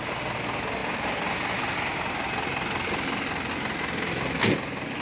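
An engine idling steadily, with one sharp knock about four and a half seconds in.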